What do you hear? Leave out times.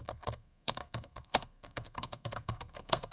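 Typing on a computer keyboard.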